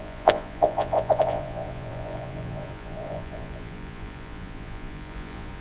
Pasac, Rjecina river, Frozen river
Throwing rocks on a frozen Rjecina river.